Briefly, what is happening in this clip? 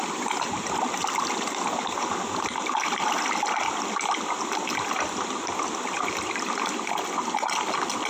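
Shallow seawater trickling and splashing over shoreline rocks, a steady wash of small splashes and crackles.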